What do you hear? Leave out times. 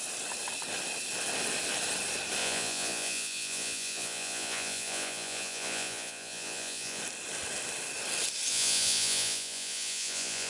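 A knife slicing an onion on a wooden cutting board, a series of sharp knocks.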